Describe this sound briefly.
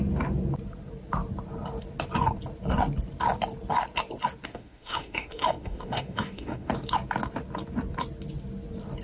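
A person chewing and crunching chalk coated in wet clay paste close to the microphone: irregular crunches and mouth clicks, some sharper bites standing out.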